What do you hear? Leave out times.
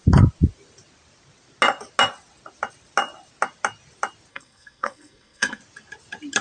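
Small bowls knocking and clinking against a glass jar and a stone countertop as chopped ingredients are tipped in: a scatter of sharp taps and clicks.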